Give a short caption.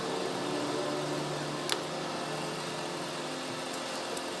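A steady mechanical hum, with about six short sharp clicks or taps scattered through it.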